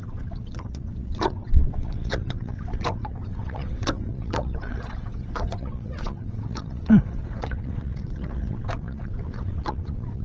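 On-board sounds of a small fishing boat: a steady low hum with frequent small clicks and knocks. A heavy thump comes about one and a half seconds in, and a short creak sliding down in pitch comes about seven seconds in.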